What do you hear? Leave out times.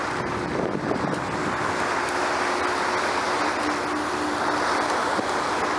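Water rushing along the bow of a moving fishing vessel, with wind on the microphone and a steady low engine drone underneath.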